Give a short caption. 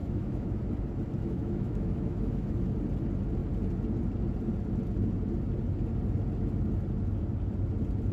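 Steady low rumble of a car's tyres and engine heard from inside the cabin while driving at road speed.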